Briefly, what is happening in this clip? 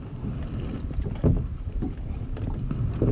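Wind buffeting the microphone over choppy water.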